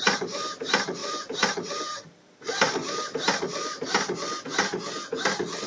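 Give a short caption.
Epson WorkForce 30 inkjet printer, converted to a flatbed, running its print mechanism.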